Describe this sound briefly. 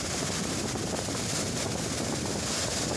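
Steady wind buffeting the microphone, over the wash of sea surf breaking on a sandy beach.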